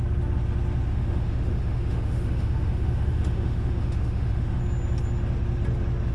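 Fishing boat's engine running steadily: a deep, even rumble with a constant hum, and a few faint ticks over it.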